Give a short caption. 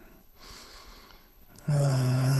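A man breathing heavily and laboriously, as if ill. Slow breaths carry a throaty, pitched sound.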